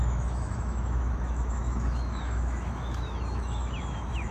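Outdoor ambience: a low rumble of wind on the microphone under a steady high insect buzz, with a run of short bird chirps starting about two seconds in.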